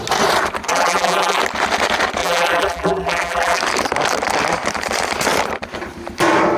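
A machine's engine idling with a fast even pulse, under loud rustling noise that comes and goes. About six and a half seconds in, the metal mailbox door shuts with a sharp clank that rings briefly.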